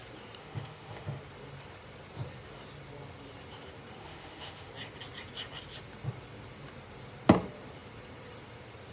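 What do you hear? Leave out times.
Thin painted wooden cutouts being handled on a round wooden board: scattered light taps and knocks with some rubbing and scratching as pieces are lifted, glued and pressed into place.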